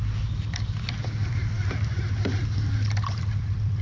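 A steady low hum, with a few light clicks and taps from the fishing rod and reel being handled.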